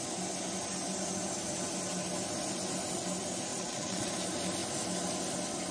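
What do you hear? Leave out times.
CO2 laser cutting machine running as it cuts paper: a steady hiss with a low hum, from its air-assist and extraction airflow.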